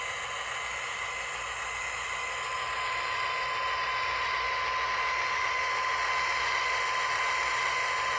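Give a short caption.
Sound system of an MTH HO-scale GE ES44AC model diesel locomotive playing a steady diesel engine sound.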